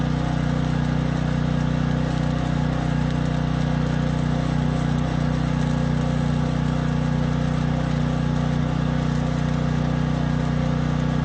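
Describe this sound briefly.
A small portable generator engine runs steadily under the crackle of arc welding on a shopping cart's steel frame.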